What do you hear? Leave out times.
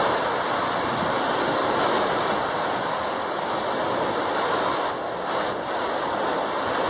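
Steady rush of sea surf and wind.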